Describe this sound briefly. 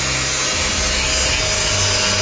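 Angle grinder cutting into the metal of a padlock: a steady, loud grinding whine.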